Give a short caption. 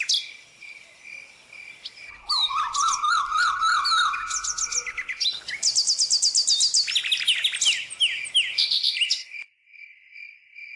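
A recording of mixed birdsong.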